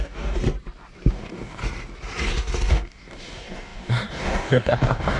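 Plastic card scraping clumps of old, sun-softened wax off a surfboard deck in rough, uneven strokes.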